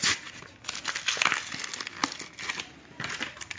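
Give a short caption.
A plastic blister pack for trading cards crinkling and crackling as it is handled and pulled open.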